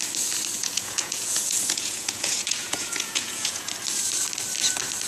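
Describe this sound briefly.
Rapid, irregular light clicks and crinkles as a Rottweiler puppy's claws patter on a hard vinyl floor and a paper tissue is rustled.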